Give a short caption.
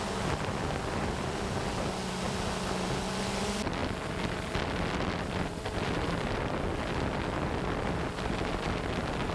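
Camera drone's motors running with a steady hum, wind rushing over the microphone.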